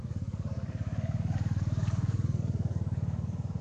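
A small engine running with a fast, even low pulse, swelling louder around the middle and easing off toward the end.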